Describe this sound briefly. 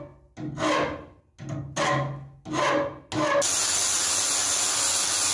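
A hand file rasping on the steel jaws of pliers clamped in a vise, about five strokes.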